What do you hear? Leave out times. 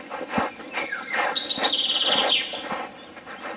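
Birdsong outdoors.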